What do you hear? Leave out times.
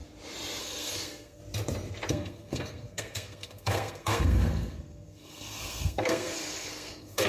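Irregular clicks, knocks and rattles of plastic parts being handled on a new Haier top-loading washing machine, its lid and drum moved by hand.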